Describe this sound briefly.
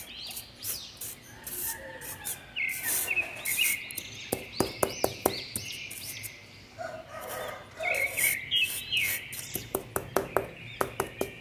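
Birds chirping throughout.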